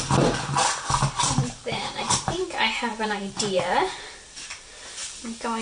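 Several sharp knocks of ceramic tiles and paint cups being set down on a paper-covered table, the loudest about half a second in. A woman then talks in a few short phrases.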